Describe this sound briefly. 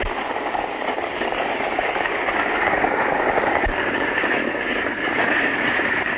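Horse-drawn wagon at speed.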